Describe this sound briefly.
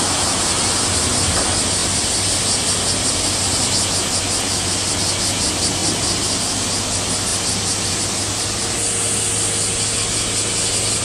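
Large car carrier passing close: a steady low hum of its machinery under a constant broad hiss.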